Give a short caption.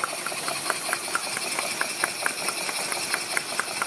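Small experimental model steam engines by George Eli Whitney running fast on steam, giving a rapid, even clatter of strokes.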